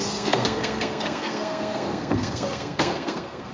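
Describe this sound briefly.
Automated side-loader garbage truck working: the engine runs and the hydraulic arm whines as it lifts and tips a wheeled cart, with several sharp bangs of the cart and arm against the hopper.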